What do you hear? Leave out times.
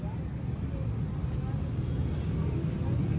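Steady low rumble of outdoor traffic noise.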